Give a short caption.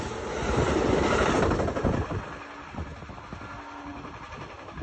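Amtrak California Zephyr's bilevel Superliner passenger cars rolling past close by on the adjacent track.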